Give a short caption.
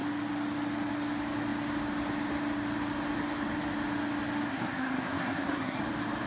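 Ingersoll Rand ECM-360 crawler rock drill's Cummins diesel engine running steadily.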